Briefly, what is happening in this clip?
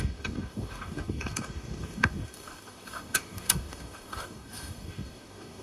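Gloved hands working a blade wrench on the arbor bolt of a Dewalt circular saw: rubbing and handling noise with a few sharp metallic clicks and clinks scattered throughout as the wrench is fitted and the bolt is tightened.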